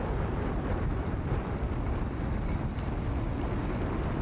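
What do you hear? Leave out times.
Wind buffeting the microphone of a handlebar-mounted camera on a track bicycle riding fast around a wooden velodrome: a loud, steady rumble of rushing air.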